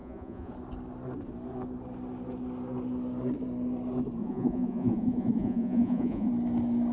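A boat motor running with a steady hum that dips briefly in pitch several times and grows louder partway through.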